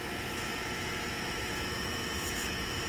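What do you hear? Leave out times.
Electric hair trimmer running steadily with a constant buzz, cutting hair at the back of the head and neck.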